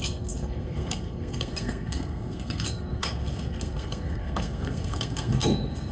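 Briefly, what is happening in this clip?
Clothes hangers being handled on a metal clothing rail: metal hooks clicking and scraping along the bar and wooden hangers knocking together as garments are taken down, in quiet scattered clicks and clinks with a few sharper ones.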